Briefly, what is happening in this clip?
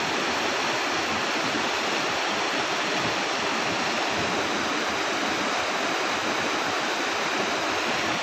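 Steady rush of water from a rocky mountain stream and waterfall.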